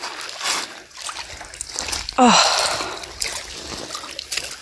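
A woman's short gasp, falling in pitch, about two and a half seconds in as she steps barefoot into shallow lake water over pebbles. Faint splashing and lapping of water around her feet.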